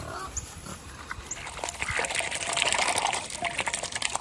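Muscovy duck dabbling its bill in a bowl of water with feed in it: quick wet splashing and slurping that starts about one and a half seconds in.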